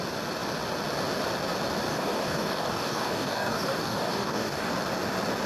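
Handheld gas blowtorch burning with a steady hiss, its flame playing on a small anodized aluminum trigger part.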